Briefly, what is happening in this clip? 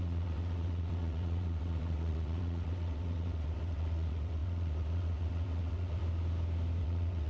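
Cessna 150's Continental O-200 engine and propeller droning steadily in flight, heard inside the cockpit.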